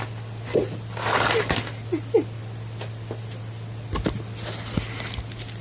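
A cat giving several short, squeaky mews, about four in the first two and a half seconds while begging for a treat, with some soft rustling and a few light knocks after.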